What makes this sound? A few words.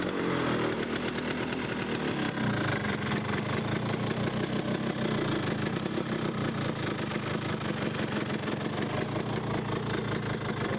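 scooter engine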